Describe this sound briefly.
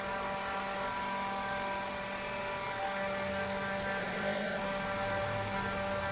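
A 500 W spindle on a DIY CNC router running steadily as its 4 mm single-flute carbide end mill engraves lettering into wood. It makes an even whine of several held tones, and the pitch shifts a little as the cutter moves along the letters.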